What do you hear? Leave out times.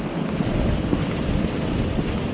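Wind buffeting the microphone, a steady low rumble, over a steady hiss of city background noise.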